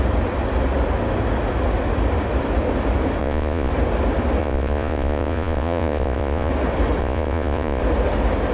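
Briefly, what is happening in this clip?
Several BNSF diesel locomotives at the head of a freight train pass with a steady low engine sound. Mixed freight cars follow, rolling over the rails.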